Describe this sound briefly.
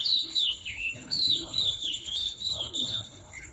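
Bird-like chirping.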